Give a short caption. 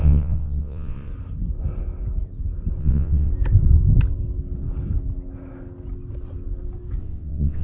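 Wind rumbling on the microphone.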